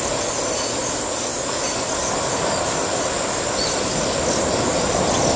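Steady high-pitched trilling of insects, with an even wash of sea surf beneath it and a few faint short bird chirps.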